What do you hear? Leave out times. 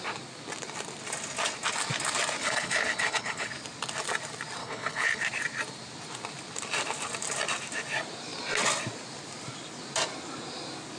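Knife cutting through a crisp toasted hot sandwich: irregular crunches and crackles of the toasted crust, with scattered sharp clicks.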